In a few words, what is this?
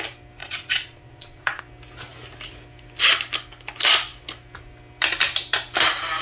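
cordless drill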